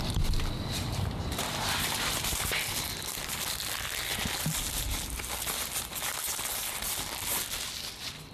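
Thin plastic bag crinkling as it is pulled open and peeled off by hand, a dense run of crackles that dies down about seven and a half seconds in.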